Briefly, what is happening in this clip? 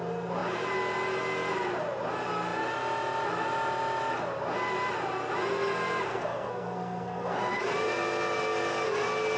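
Crown RR5020-45 36-volt electric reach truck's hydraulic pump motor whining as the fork carriage reaches out and pulls back in, its pitch stepping up and down as the controls are worked.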